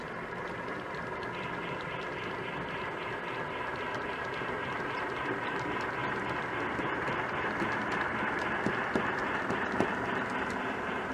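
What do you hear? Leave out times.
Model freight train rolling past: a steady running sound of wheels on the track with a fast, regular clicking.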